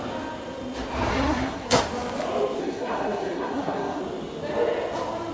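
Indistinct talking in a large indoor hall, with one sharp knock about one and a half seconds in.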